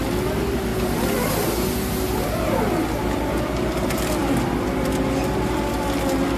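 Arjes Impaktor 250 shredder running under load as it chews a hopper full of brush and branches. A steady engine drone dips in pitch a few times as it takes the load, with a few faint woody cracks.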